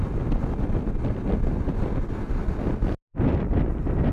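Wind rushing over the microphone of a motorcycle on the move, with the bike's engine running underneath. The sound cuts out completely for an instant about three seconds in.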